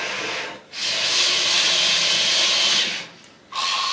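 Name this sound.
toy robot motor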